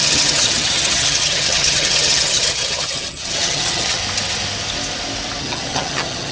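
Car pulling up on a wet road: tyre hiss on wet pavement with the engine running, settling to a steady low engine idle. A few sharp clicks come near the end.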